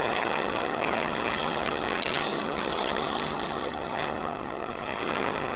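Steady rushing of river water mixed with wind on the microphone, with a few faint light ticks.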